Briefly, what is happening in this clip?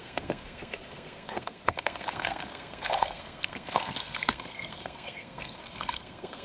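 Metal hand press worked on a wooden cutting board: many sharp clicks and metallic clinks as garlic and lemon halves are pressed.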